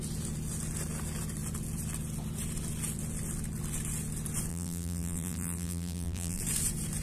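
Fingers rolling a thin triangle of potato dough on a wooden cutting board: soft rustles and light taps over a steady low hum, growing louder near the end.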